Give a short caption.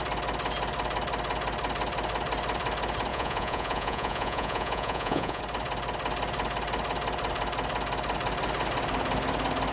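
Tractor engine idling steadily, with three brief knocks spread through it.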